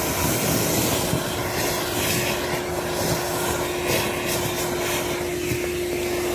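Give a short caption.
Gutter vacuum running with a steady motor whine, its corrugated hose sucking wet mud, grit and leaves out of a channel drain, with irregular crackles as debris goes up the hose.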